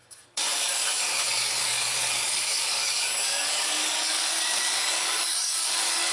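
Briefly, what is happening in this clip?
Benchtop table saw running and ripping a small log lengthwise.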